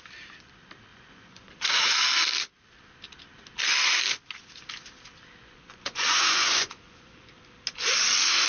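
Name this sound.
power screwdriver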